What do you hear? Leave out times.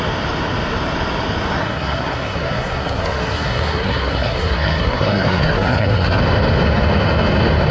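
Jet airliner engines rumbling steadily as a Boeing 787 rolls out along the runway after landing, with a faint whine over the rumble.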